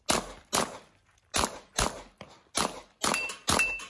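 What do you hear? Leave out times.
Strings of rapid pistol shots from an STI DVC-L .40 competition pistol, mostly fired in quick pairs with short pauses between strings. A few hits on steel targets ring briefly after the shots.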